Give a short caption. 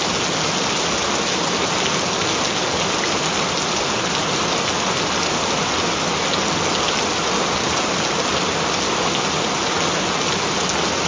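Gentle rain falling steadily: an even hiss with the patter of separate drops.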